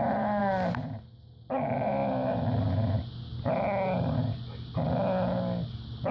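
Dog vocalizing in a run of about five drawn-out, wavering grumbles, each around a second long with short pauses between them.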